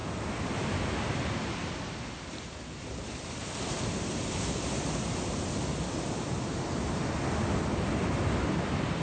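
Ocean surf breaking on a sandy beach, a steady wash of noise that swells and falls back three times.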